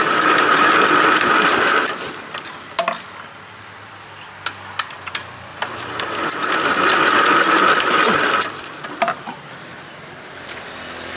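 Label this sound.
diesel engine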